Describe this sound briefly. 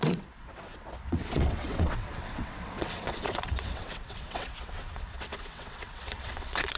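Scattered plastic clicks and rustling as gloved hands handle car headlamp parts.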